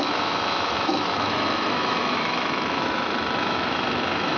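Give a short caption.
Hydraulic pump unit running steadily, driving a hydraulic puller clamped on a railway wheelset's axle end for axle box bearing work.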